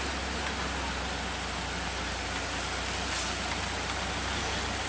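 Steady rain falling on a wet road, with a low, steady engine rumble from slow traffic climbing the bend.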